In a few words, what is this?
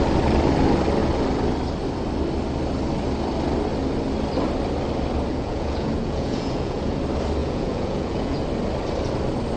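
ferry engine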